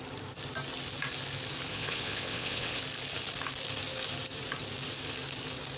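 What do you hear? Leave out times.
Chopped onion frying in hot oil in a nonstick pot.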